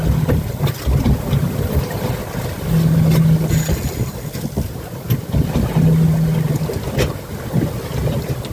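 Wind and water noise on a boat at sea, with a low hum that comes and goes three times and a few sharp knocks.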